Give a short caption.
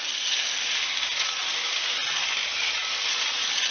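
Small clicks and rattles of model locomotive parts being handled, over a steady hiss.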